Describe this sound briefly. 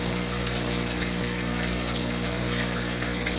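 Aquarium equipment running steadily: a low electric hum from the air pump under a constant fizz of bubbles and trickling water from the air-driven sponge filter, with scattered small pops.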